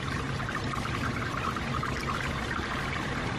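Steady rush of a small mountain creek's running water.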